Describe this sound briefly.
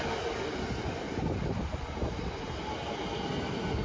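Siemens Nexas electric suburban train running through the station.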